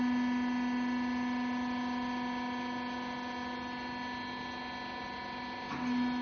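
Hydraulic power unit of a twin-ram rag baler running with a steady electric hum. A click comes about five and a half seconds in, after which the hum grows louder again.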